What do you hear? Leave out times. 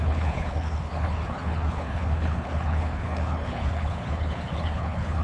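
Passenger train hauled by an EMD GP7 diesel moving away, a steady low rumble.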